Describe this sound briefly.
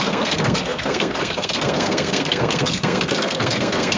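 Hail and heavy rain hitting a car's windshield and roof, heard from inside the car: a loud, dense, steady clatter of countless small impacts.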